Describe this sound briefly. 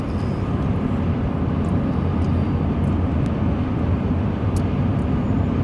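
Steady low rumble of a car's road and engine noise heard from inside the cabin at highway speed.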